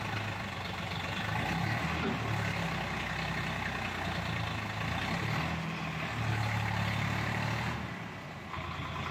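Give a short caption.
Tractor diesel engine running while the hydraulic tipping trailer's bed is lowered.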